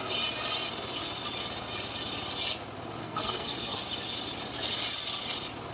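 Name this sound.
circular saw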